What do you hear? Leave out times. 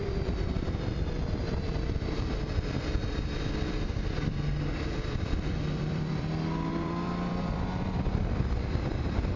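Motorcycle engine running at road speed under heavy wind rush, its pitch rising and falling with the throttle.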